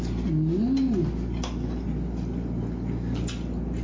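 Forks and spoons clinking and scraping on plates during a meal, in scattered light clicks, over a steady low hum. About half a second in, a short hummed voice sound rises and falls in pitch.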